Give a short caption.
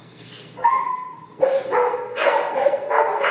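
Dog barking repeatedly.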